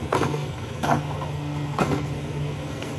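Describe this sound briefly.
Plastic toiletry bottles knocking together as they are set down one by one into a fabric storage basket.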